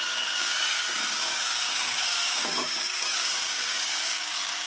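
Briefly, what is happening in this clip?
Electric drill spinning a wire brush against an aluminium hatch frame, scrubbing off old silicone sealant residue. It gives a steady high whine over a rasping scrub.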